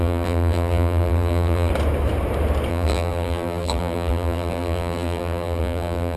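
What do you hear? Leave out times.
Riding noise picked up by a camera on a mountain bike moving along a dirt forest trail: a steady low rumble and hiss of tyres and air.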